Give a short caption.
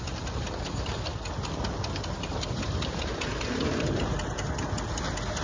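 Groundnut thresher running steadily with a fast, even clatter as groundnut plants are pushed into its hopper and threshed.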